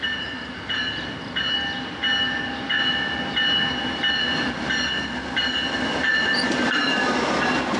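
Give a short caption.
Railroad grade-crossing bell ringing with regular strikes as an Amtrak train approaches.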